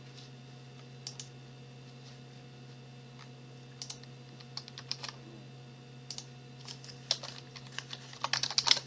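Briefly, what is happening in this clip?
Typing on a computer keyboard.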